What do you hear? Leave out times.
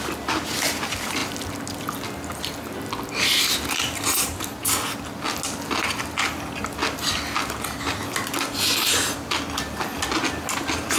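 Close-up eating sounds: crunchy chewing of raw young radish greens in bibimbap, slurping of cold cucumber soup, and spoons clinking on bowls, in irregular bursts over a steady low hum.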